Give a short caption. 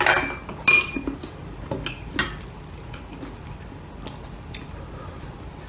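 Close-up eating sounds of a man eating with his hands, with soft scattered mouth and handling noises.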